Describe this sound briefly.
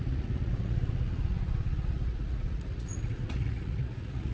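City street traffic: cars, buses and motorcycles running and passing, a steady low rumble.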